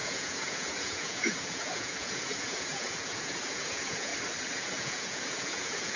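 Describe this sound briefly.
Shallow rocky forest stream running: a steady rush of water over stones.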